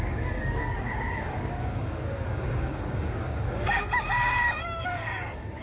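A gamecock crowing once, about three and a half seconds in, a pitched call that rises, holds and falls away, over a steady low rumble.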